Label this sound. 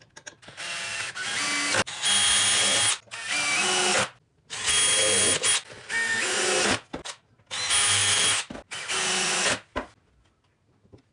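drill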